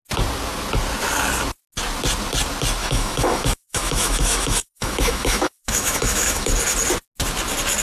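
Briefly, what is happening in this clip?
Drawing strokes on paper, a faint scratching and rubbing with light ticks.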